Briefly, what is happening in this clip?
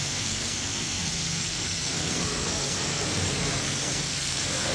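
High-pressure water spraying from a self-serve car wash wand onto a soapy car body, a steady hiss with a steady low hum underneath.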